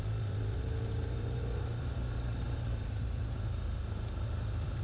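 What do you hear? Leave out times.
2011 BMW R1200GS's flat-twin boxer engine running steadily at an easy riding pace, as picked up by a windshield-mounted GoPro, with a couple of brief small rises in pitch as the throttle is opened.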